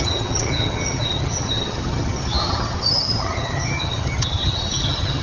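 Songbirds singing faintly: a run of short high notes repeated about three times a second, then other brief scattered chirps. A single soft low thump comes about two-thirds of the way through.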